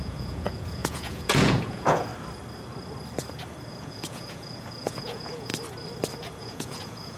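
Crickets chirping steadily in a high, pulsing trill. About one and a half seconds in comes a heavy thud with a smaller one just after, then faint scattered footsteps.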